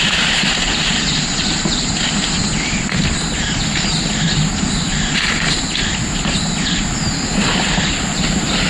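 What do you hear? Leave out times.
Corn cobs and dry husks rustling and knocking as a basket of harvested corn is tipped into a wheelbarrow.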